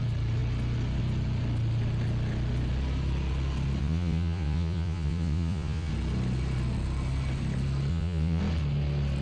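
An ATV engine running under way, its pitch shifting a couple of times as the throttle changes, with a steady rushing noise over it.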